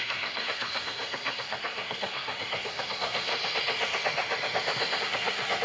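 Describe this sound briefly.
Steam locomotive SE&CR P class 0-6-0T No. 323 'Bluebell' working a train of vintage carriages, its exhaust beating in rapid, even chuffs that grow steadily louder as it approaches.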